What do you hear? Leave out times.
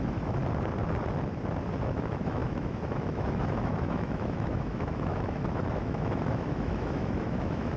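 Steady rush of wind buffeting a GoPro mounted outside a vehicle driving across a dry lakebed, with the vehicle's running noise underneath.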